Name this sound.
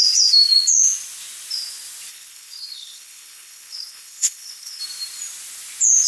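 songbird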